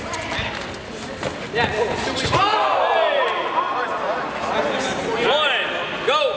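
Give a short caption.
Men shouting short calls across a large hall, over thuds and scuffs of kicks and footwork from a sparring bout on foam mats.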